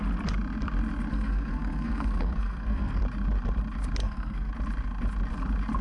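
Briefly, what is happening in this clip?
Steady rumbling ride noise and wind buffeting on the microphone while riding along a bumpy dirt trail, with a few sharp clicks and knocks from the ride.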